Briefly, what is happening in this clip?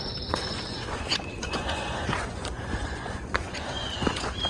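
A hiker's footsteps on a dirt and rock trail, faint and uneven.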